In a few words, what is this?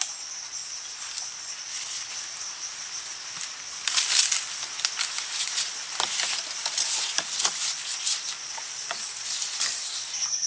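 insects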